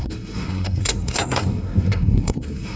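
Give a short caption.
Scoped rifle being handled and its bolt worked: short metallic clicks and clacks in small clusters, over a steady low engine hum. No shot goes off.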